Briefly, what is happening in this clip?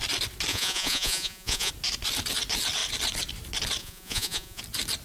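Pen writing on paper: quiet, quick scratching strokes in a continuous run, broken by brief pauses.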